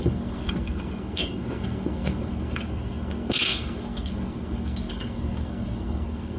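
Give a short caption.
Scattered light metallic clicks, taps and scrapes of a bent wire hook fishing for a fish tape inside a steel roll-cage tube.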